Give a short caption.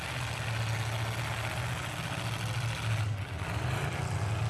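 Demolition-derby pickup truck engines running loud and revving in the arena.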